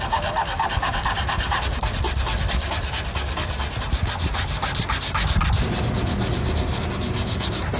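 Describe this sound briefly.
100-grit sandpaper rubbed by hand in rapid back-and-forth strokes over small dented spots on a Honda Civic EF hatchback's door and front fender, scuffing through the paint and primer toward bare metal.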